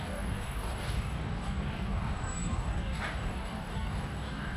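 Busy city street traffic: a steady rumble of vehicles passing.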